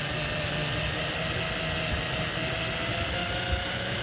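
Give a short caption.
Corded handheld drum drain auger clearing a grease clog from a kitchen sink drain line: first a run of short knocks and rattles as the cable is fed in.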